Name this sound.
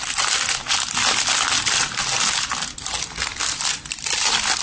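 plastic bag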